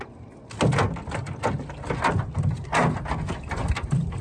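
Gill net loaded with hassar (brown hoplo catfish) being hauled over the side of a metal jon boat. About a second in, a run of knocks and thuds starts, roughly one every half to three-quarters of a second, as net and fish land on the deck.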